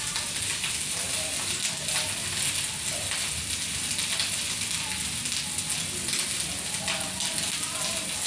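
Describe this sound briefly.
Seasoned pork steak searing in a hot rectangular metal pan: a steady sizzle of fat and juices with small scattered crackles.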